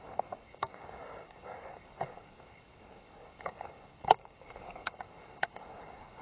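Footsteps rustling through dry grass, with several sharp metallic clicks from a break-action double-barrelled shotgun being opened and handled. The loudest click comes about four seconds in.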